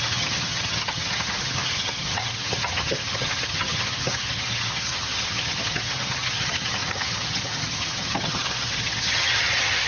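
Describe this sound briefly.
Meat-wrapped carrot and komatsuna rolls frying in hot fat in a pan, a steady sizzle throughout, with a few faint ticks.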